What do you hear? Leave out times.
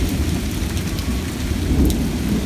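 Steady rain falling.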